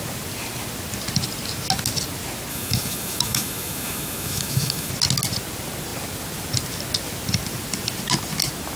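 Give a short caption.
Scattered sharp clicks and light scuffs, about eight clicks in all, as rubber bands are stretched and snapped onto the pegs of a plastic bracelet loom.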